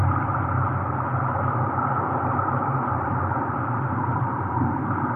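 Steady low rushing noise with no distinct events, an even background hiss and rumble.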